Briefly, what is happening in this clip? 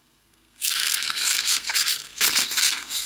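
Plastic bubble wrap crinkling as a hand presses and rubs it right against the camera.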